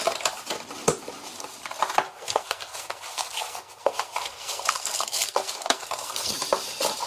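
A small cardboard accessory box being opened and handled by hand: cardboard and paper rustling and scraping, with many irregular light clicks and taps.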